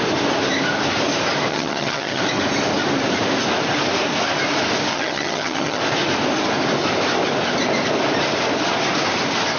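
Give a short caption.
Freight train of open hopper wagons passing close by at a level crossing: a loud, steady rumble and clatter of steel wheels on the rails, with high wheel squeals.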